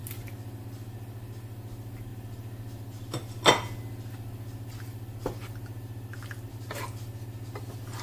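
Wooden spatula stirring penne and mushrooms through a thick sauce in a frying pan, with a few short knocks against the pan, the sharpest about three and a half seconds in. A steady low electrical hum runs underneath.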